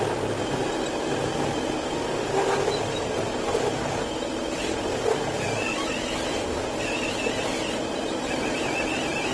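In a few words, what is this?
milling machine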